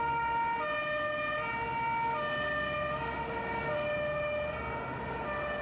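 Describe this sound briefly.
Scania fire engine's diesel engine running with a steady rumble.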